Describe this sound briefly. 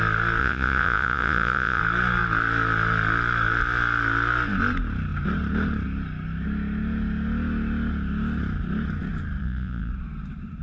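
Can-Am ATV engine revving hard under load, the revs rising and falling as it churns through deep mud.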